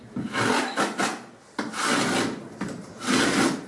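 Repeated rubbing and scraping strokes against a cardboard panel, picked up close by a hand-held microphone.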